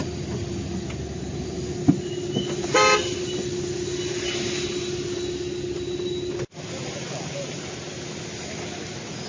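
A vehicle horn gives one short toot about three seconds in, over the steady engine hum and road noise of a vehicle driving on a wet road, heard from inside the cab. The sound breaks off suddenly about six and a half seconds in, and a quieter outdoor background follows.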